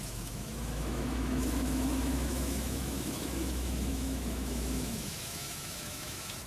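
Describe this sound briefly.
Burger patties, onions, egg and bacon sizzling on a hot flat-top steel griddle, a steady crackling hiss.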